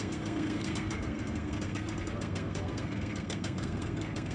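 Minsk motorcycle's single-cylinder two-stroke engine idling steadily.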